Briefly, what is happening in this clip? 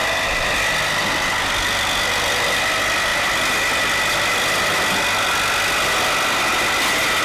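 Ford 5610 farm tractor's diesel engine running steadily and loud, close by, with a steady high whine over it.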